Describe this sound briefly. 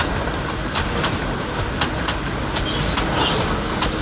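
Narrow-gauge steam-hauled passenger train passing close by. The wheels click over the rail joints and squeal at times, getting louder as the coaches roll past.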